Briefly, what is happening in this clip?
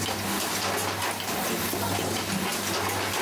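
Automated indexing assembly machine running.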